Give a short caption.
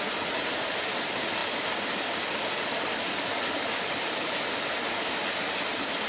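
Small waterfall cascading over rock into a shallow pool: a steady, even rush of falling water, mostly hiss and splash with little deep rumble.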